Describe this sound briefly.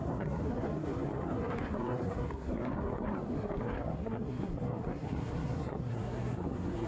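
Wind buffeting the microphone of a rider on a moving Yamaha motor scooter, a steady low rush over the scooter's engine and road noise.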